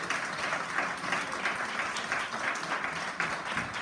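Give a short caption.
A large audience applauding, dense continuous clapping from many hands that breaks out all at once and keeps going at a steady level.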